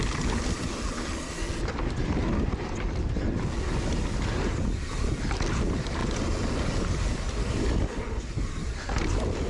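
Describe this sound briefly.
Wind buffeting an action camera's microphone on a mountain bike descending a dirt trail at speed, mixed with tyres rolling over dirt and the bike knocking and rattling over bumps.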